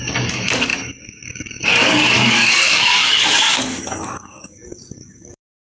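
Latches on a stainless-steel oven door clicking and knocking as they are turned, then the metal door being opened with a rush of scraping noise that lasts about two seconds and fades.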